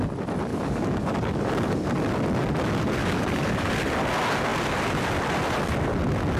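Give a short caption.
Strong wind from a nearby tornado rushing steadily over the microphone, mixed with the road noise of a vehicle driving.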